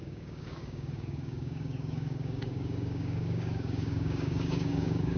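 A motor vehicle engine running steadily with a fast, even pulse, growing gradually louder.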